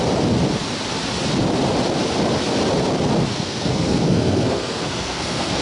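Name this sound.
wind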